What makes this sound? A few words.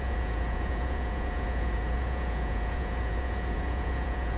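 background hum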